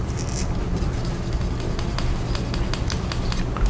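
Light scratching and scattered small clicks of fine dry-sanding and handling a plastic model car body.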